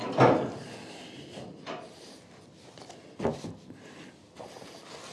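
Loose pine planks being handled and shifted against the wooden beams: faint rubbing and scuffing, with a sharp wooden knock about three and a half seconds in.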